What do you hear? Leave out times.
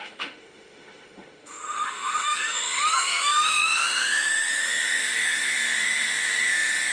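Small coaxial electric RC helicopter's rotor motors spinning up.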